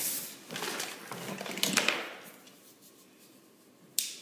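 Handling noise of tools being picked up: a rustle and a few light clicks and knocks, then one sharp click near the end.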